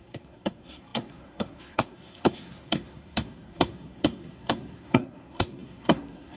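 Hand hammer striking a wooden fence post, fixing wire mesh fencing to it: a steady run of sharp blows, about two a second, starting a little under half a second in.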